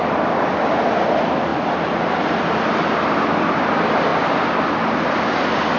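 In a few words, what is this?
ambient noise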